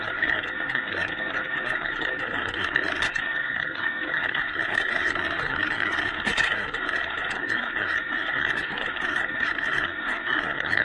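Steady, loud wind and road noise from riding in traffic, picked up by a small action camera's microphone, with two brief bumps about three seconds and six and a half seconds in.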